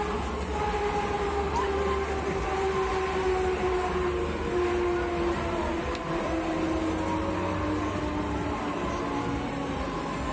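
Break Dance fairground ride running, its machinery giving a whine that slowly drops in pitch over a steady low rumble.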